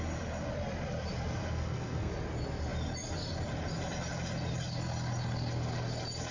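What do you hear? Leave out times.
Shantui SD16F crawler dozer working up close: its diesel engine running steadily, with the steel tracks squealing high-pitched and clanking without a break.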